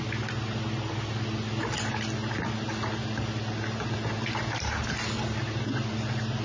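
A baby monkey scrambling on the rim of a plastic basin of water and dropping back in, giving a few small splashes and knocks, the loudest about four and a half seconds in. A steady low hum runs underneath.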